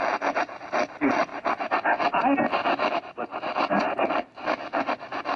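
Portable AM/FM radio used as a spirit box, putting out a rapid, choppy stream of static and broken radio fragments. The operator hears words in it, which he takes for spirit messages.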